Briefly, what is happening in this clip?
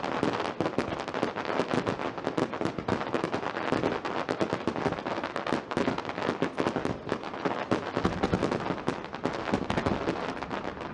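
Aerial fireworks going off in a dense, unbroken barrage.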